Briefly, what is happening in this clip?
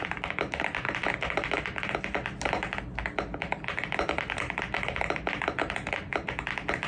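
Fast typing on a gasket-mounted Evo80 mechanical keyboard with Oat linear switches on a polypropylene plate and PBT keycaps.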